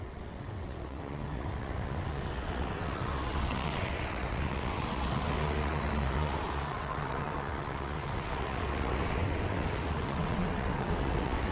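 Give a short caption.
Tram running on its rails.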